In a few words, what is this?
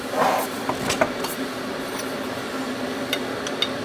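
coffee maker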